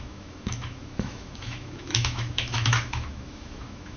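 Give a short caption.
Typing on a computer keyboard: a quick run of keystrokes, a few scattered ones.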